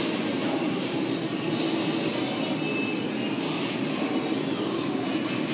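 Steady mechanical drone and rush of air, with no change in level.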